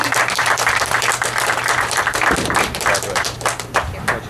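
Small audience applauding, many hands clapping, the clapping thinning out toward the end.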